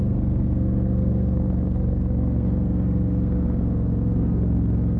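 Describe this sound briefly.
Triumph Scrambler 1200 XC's 1200 cc parallel-twin engine from the rider's seat, running steadily.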